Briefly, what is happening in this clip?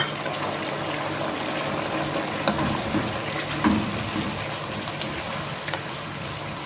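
Mutton curry simmering in a nonstick karahi with a steady hiss, while a wooden spatula stirs it, scraping and knocking against the pan a few times.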